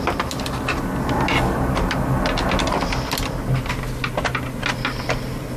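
Typing on a computer keyboard: irregular keystroke clicks over a low steady hum.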